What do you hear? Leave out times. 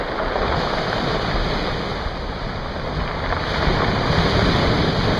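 Sea waves washing in over large shore rocks.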